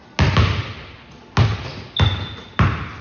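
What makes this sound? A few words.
basketball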